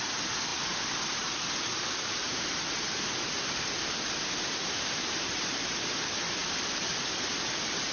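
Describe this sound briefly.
Steady rush of water spilling over a small concrete weir as a waterfall.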